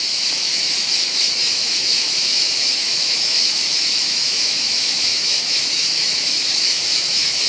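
Cicada buzzing in a steady, high-pitched drone with no breaks, cutting off abruptly at the very end.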